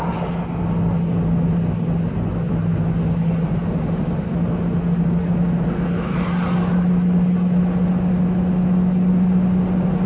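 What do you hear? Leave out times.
Heavy diesel truck engine and turbocharger running under steady load as heard inside the cab, a constant low drone.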